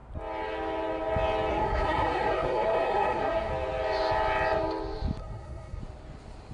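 Approaching train's air horn sounding one long blast of several notes at once, stopping about five seconds in. A low rumble follows.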